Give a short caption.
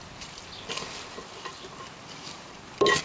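Tableware sounds: a wooden spoon tossing salad in a clay bowl.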